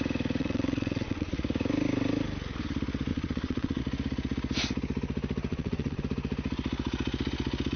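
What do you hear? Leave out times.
Enduro motorcycle engine ridden on a dirt trail, revving up and down with the throttle.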